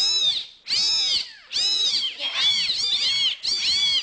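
Several young kittens mewing, their high-pitched calls overlapping almost without pause, each rising and then falling in pitch.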